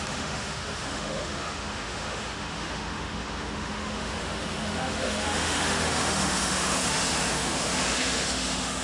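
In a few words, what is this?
go-kart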